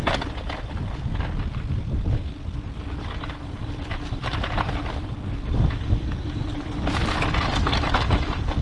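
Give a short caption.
Mountain bike rolling down a dirt trail: a low rumble of the tyres over dirt and rocks, with frequent sharp rattles and clacks as the bike hits bumps, over a steady hum.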